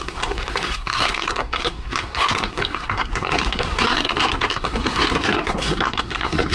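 Cardboard box flaps being opened and clear plastic parts bags crinkling and rustling in the hands, a busy run of small irregular clicks, scrapes and crackles that eases off near the end.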